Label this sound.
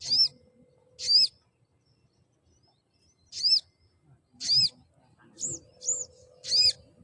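sunbird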